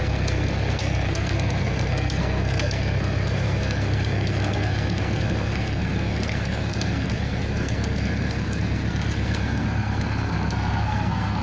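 An engine idling steadily with a low hum, with faint scattered clicks over it.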